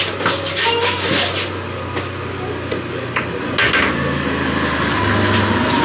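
Pool hall room sound: scattered low voices of onlookers in the first second or so and a steady low hum, with one sharp click a little under four seconds in.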